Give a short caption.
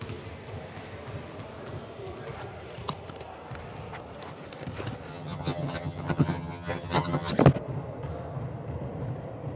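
Basketballs bouncing on a hardwood gym floor during warm-ups, with indistinct voices in the background.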